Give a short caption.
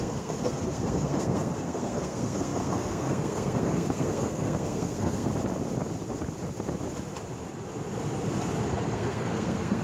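Passenger train carriage heard from an open window while running: wheels rumbling and rattling on the rails.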